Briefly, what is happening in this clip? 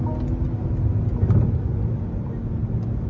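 Car cabin at highway speed.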